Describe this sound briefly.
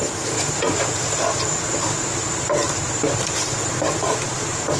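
A spoon or spatula knocking and scraping against a pan as milk is stirred into a bubbling chicken sauce.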